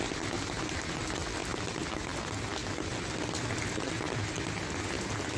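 Steady rain falling on wet pavement and street, with frequent sharp, irregular taps of individual drops.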